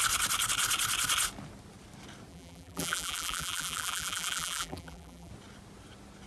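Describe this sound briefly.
A small brush scrubbing the drive motor of a Sony Walkman cassette mechanism.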